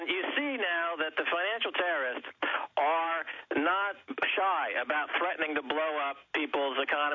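Speech only: a man talking continuously over a narrow, telephone-like line.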